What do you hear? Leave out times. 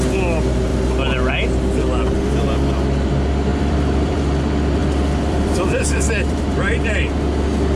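Sherp all-terrain vehicle's diesel engine running at a steady pitch as it pushes through tall cattails, heard from inside the cab. Brief voices break in a few times over the engine.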